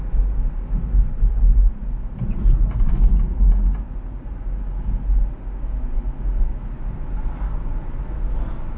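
Road noise inside a moving car: a steady low rumble of tyres and engine.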